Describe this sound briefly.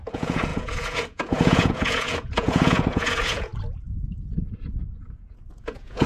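Johnson Colt two-horse two-stroke outboard being started in a test barrel: a few short bursts of cranking and coughing.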